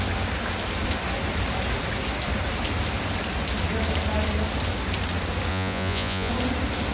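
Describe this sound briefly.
Steady heavy rain falling on a wet concrete path and grass, an even hiss of many drops with a low steady rumble underneath.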